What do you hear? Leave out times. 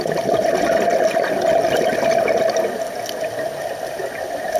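Scuba diver breathing through a regulator underwater.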